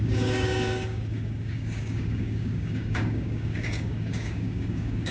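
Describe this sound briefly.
Freight train of covered hopper cars rolling past with a steady rumble of wheels on rail and occasional clanks. A train horn sounds repeatedly over it.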